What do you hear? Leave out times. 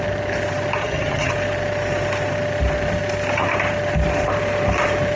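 Plastic Lego bricks being handled and pressed together: faint, scattered small clicks and taps over a steady hum.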